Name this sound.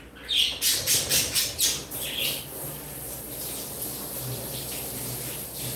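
water tap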